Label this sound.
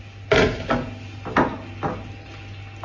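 bowl knocks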